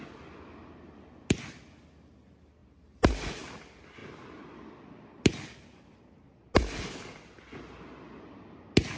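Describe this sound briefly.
A 500 g, 16-shot consumer fireworks cake (red tail to golden willow to white strobe) firing shot after shot.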